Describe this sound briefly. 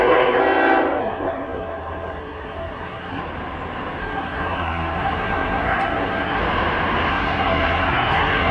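Approaching diesel-hauled freight train sounding its multi-note air horn.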